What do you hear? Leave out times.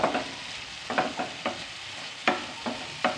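Wooden spatula stirring tomato pieces and fried spice paste in a nonstick kadhai.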